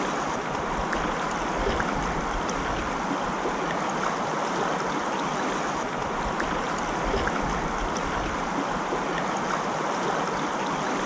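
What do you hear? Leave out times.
Shallow river current running steadily over rocks: an even rush of flowing water close by.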